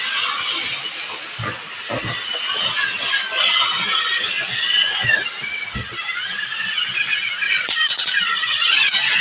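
Toy train rolling along plastic track, its wheels giving a wavering squeal with light rattling knocks. A quick run of about four sharp clicks comes near the end.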